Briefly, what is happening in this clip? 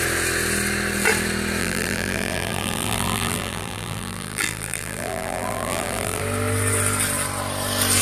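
Petrol brush cutter running while it cuts grass, its engine pitch rising and falling with the throttle.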